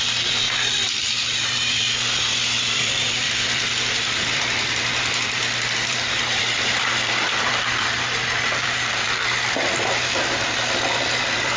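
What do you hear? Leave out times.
Motorised toy trains running on their track.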